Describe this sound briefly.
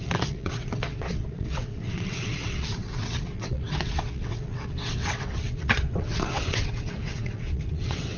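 1987 Fleer baseball cards slid one behind another in the hands: soft, irregular scrapes and clicks of card stock rubbing, with a faint steady hum underneath.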